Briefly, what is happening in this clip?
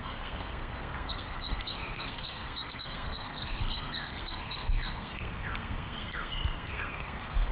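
Marsh ambience of small birds calling: many short chirps that slide down in pitch, with a high, fast pulsing trill heard in two stretches over a steady hiss.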